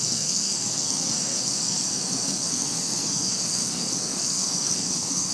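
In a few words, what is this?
cicada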